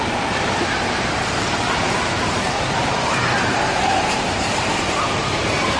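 Steady rushing din of an indoor wave pool: churning water with faint voices in the hall.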